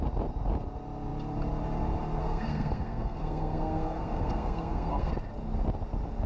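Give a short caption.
Rally car engine heard from inside the stripped, roll-caged cabin, revving up and down as the car is driven hard, with scattered clicks and rattles.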